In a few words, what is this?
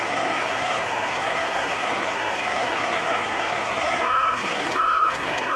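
log loader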